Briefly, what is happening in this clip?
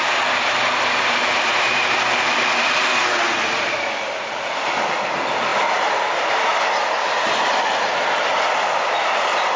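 Diesel freight locomotive running past close by.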